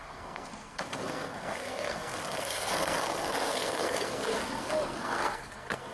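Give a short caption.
Skateboard wheels rolling over concrete.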